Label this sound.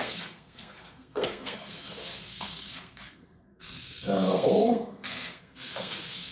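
aerosol spray can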